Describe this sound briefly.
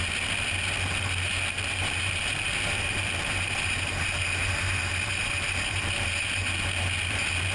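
Car cruising steadily at highway speed: constant tyre and wind noise with a steady low hum underneath, unchanging throughout.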